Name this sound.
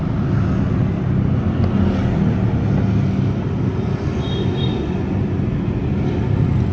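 background rumble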